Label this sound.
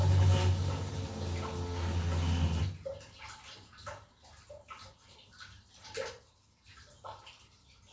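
water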